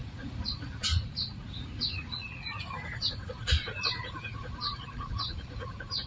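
A bird calling faintly: one short high chirp repeated evenly, about every two-thirds of a second, with two soft clicks in between.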